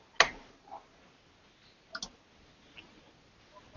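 A few faint clicks from working at a computer: a sharp click about half a second in, a softer one near one second, and a quick double click just after two seconds, over near silence.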